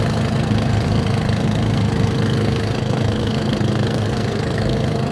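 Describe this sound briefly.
A fishing boat's engine running steadily at a constant speed.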